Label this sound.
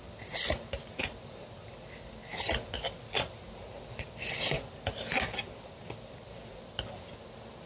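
photocards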